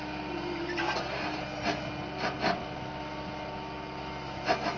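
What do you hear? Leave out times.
Walking excavator's engine running steadily under hydraulic load, its pitch rising and falling as the legs and boom move.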